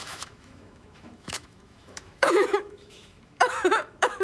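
A woman's put-on crying: short, wavering whimpering wails about two and a half seconds in and again near the end.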